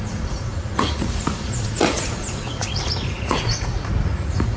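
Tennis ball struck by rackets and bouncing on a hard court during a rally, with one sharp, loud racket hit about two seconds in and fainter knocks from the other shots and bounces around it.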